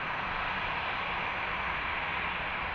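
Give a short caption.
Jet airliner taxiing, its engines at low taxi power.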